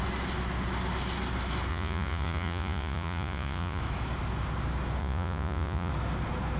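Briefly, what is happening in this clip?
Steady rush of interstate highway traffic.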